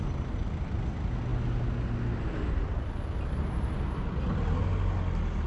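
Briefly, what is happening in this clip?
Ride inside a low-floor electric tram: a loud, steady low rumble with a faint steady high whine.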